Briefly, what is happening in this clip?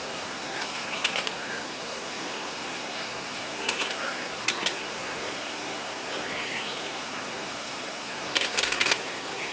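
Camera shutters clicking, sometimes a single frame and sometimes a quick burst of several frames.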